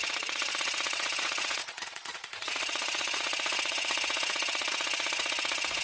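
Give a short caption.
Airsoft M16 replica firing on full auto.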